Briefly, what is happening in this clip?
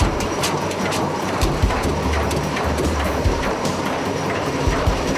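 A power hammer strikes the iron rim of a large two-handled wok in rapid, continuous blows as the rim is raised, the metal ringing faintly under the strikes, with heavy low thuds coming and going.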